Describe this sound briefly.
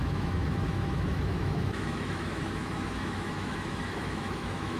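Steady mechanical hum and rush of a bakery's revolving bread oven running.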